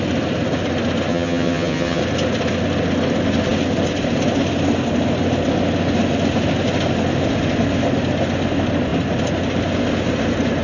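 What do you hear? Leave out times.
Yanmar 82 rice combine harvester running steadily and loud as it harvests, its diesel engine and threshing machinery working while it crawls through very soft, sticky paddy mud.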